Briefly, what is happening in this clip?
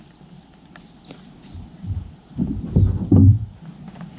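Baitcasting rod and reel worked from a kayak: mostly quiet.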